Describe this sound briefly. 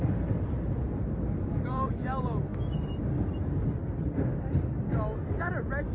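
A 1932 R1 subway car running through a tunnel, its wheels and traction motors making a steady rumble.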